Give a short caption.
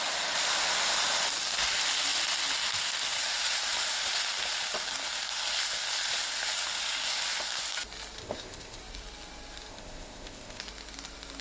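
A few light utensil clicks and knocks.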